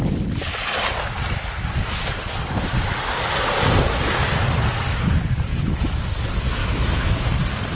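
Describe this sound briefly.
Wind buffeting the microphone over the rush and splash of water along a sailboat's hull under sail.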